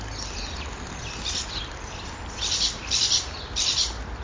Harp Meadow Ln, Colchester, UK - An hour in the life of a bird-feeder 2019.
In my parents garden in Colchester it is full of wildlife, include great tits, blue tits, house sparrows, wood pigeons and doves, also the odd squirrel or two. In this recording I recorded early morning for about an hour, listening from inside recording over 100m of microphone cable. Had a few interesting sounds around the mic!